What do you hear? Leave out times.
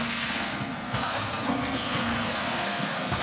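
Steady, loud hissing noise with faint voices in the background.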